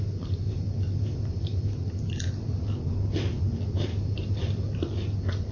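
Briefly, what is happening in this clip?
Crisp vanilla cream wafer cookie being bitten and chewed.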